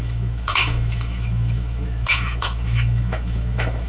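Plastic spoon scraping mayonnaise out of a small cup and knocking against the cup and a glass mixing bowl: a few light, sharp clicks, one about three quarters of a second in and two close together a little past two seconds, over a faint steady low hum.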